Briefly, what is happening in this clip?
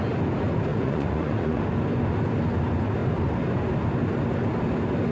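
Jet airliner in flight heard from inside the cabin: the turbofan engines and rushing air make a loud, even roar with a faint steady hum under it.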